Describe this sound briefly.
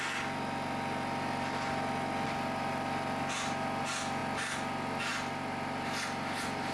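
Repeated short hissing blasts of compressed air from an air nozzle, blowing silica dust out of drilled anchor holes in concrete.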